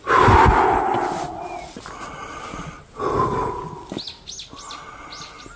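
Two heavy exhaled breaths near the microphone, the first long and louder, then a small bird chirping repeatedly, short high notes about two or three a second, in the second half.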